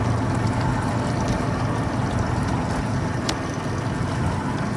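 Yamaha F150 outboard idling in neutral, a low steady hum, with water lapping at the boat. One brief click about three and a half seconds in.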